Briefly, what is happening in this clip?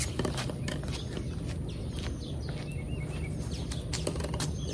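Outdoor ambience.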